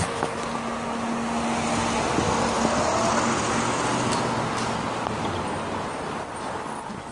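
City street traffic: a car passing, its engine and tyre noise swelling and then fading over several seconds, with a steady low hum beneath. A single sharp click about two-thirds of the way through.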